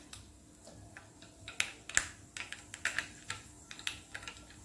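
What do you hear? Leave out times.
Mustard seeds popping in hot oil in a small steel pan.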